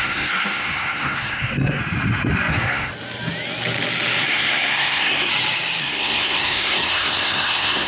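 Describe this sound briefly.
Corded electric drill running a hole saw through the plastic wall of a water tank, cutting a hole for a 1-inch pipe fitting.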